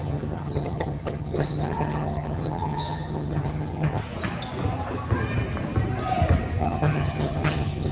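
Sounds of a basketball game in a large indoor gym: a basketball bouncing on the court, with scattered knocks from play and players and spectators calling out indistinctly.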